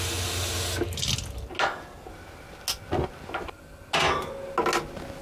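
Water running, as when filling a pot for boiling, for about a second and a half before it stops. Then several sharp clicks and knocks follow, a second or so apart.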